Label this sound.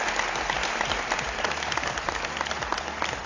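crowd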